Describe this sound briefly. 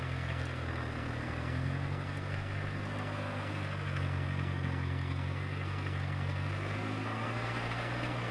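Engine of a lifted off-road vehicle on big tyres, driving through a marshy water crossing toward the listener.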